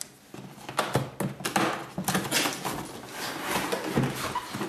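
A cardboard box being opened by hand: a tape seal peeled off, then the cardboard lid and flaps scraping and rustling, with many small knocks.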